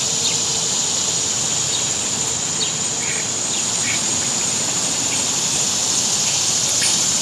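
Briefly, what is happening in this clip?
Steady high-pitched chorus of summer insects.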